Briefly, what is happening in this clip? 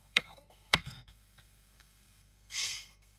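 Scattered sharp clicks and taps, about ten in all.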